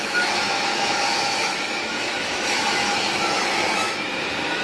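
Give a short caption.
Makita table saw cutting a white wooden panel board.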